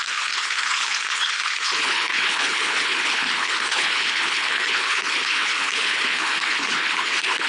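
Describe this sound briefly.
Rain falling on the fabric of a Pomoly Circle6 tipi tent: a steady hiss scattered with many small sharp drop taps.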